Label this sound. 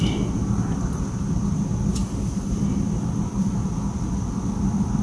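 handling noise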